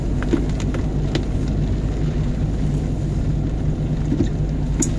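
Car engine and wet-road tyre noise heard from inside the cabin of an automatic car climbing a hill: a steady low hum, with a few light ticks.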